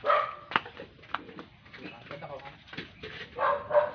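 A dog barking twice: two short calls, one just after the start and one near the end, with a few light clicks in between.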